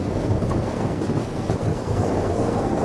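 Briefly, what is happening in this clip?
Loud wind buffeting the microphone of a fast-moving iceboat, mixed with the rumble of its steel runners sliding over the ice.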